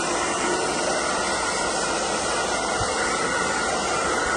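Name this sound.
airbrush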